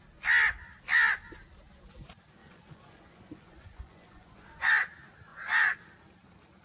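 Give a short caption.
House crows cawing.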